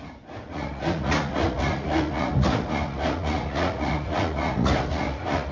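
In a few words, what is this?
stationary engine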